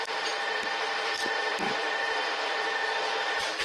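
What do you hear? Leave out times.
A CastoDyn powder flame-spray torch spraying metal onto a motorcycle crankshaft half turning in a metal lathe.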